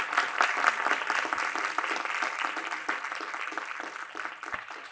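A small audience applauding, the clapping thinning and fading away over the last couple of seconds.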